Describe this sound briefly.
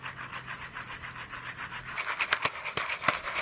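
Popcorn popping in a foil-pan stovetop popcorn kit over a portable butane stove.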